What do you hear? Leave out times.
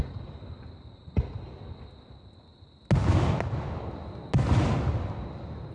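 Aerial fireworks.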